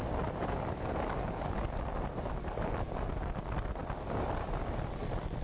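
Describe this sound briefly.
Steady rush of wind on the microphone of a moving motorcycle, with the bike running underneath.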